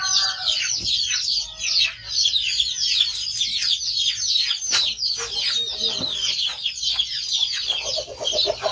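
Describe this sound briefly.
Chickens: a continuous, dense chorus of high, quick peeping, with a few lower clucks now and then.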